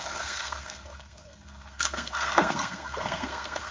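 Muddy pond water splashing and sloshing around a person wading waist-deep, with a lull, then sharp splashes from about two seconds in, the loudest a little after.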